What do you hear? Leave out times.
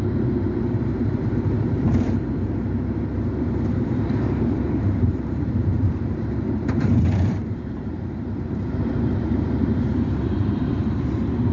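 Steady engine and road noise heard inside a Ford Transit minibus on the move.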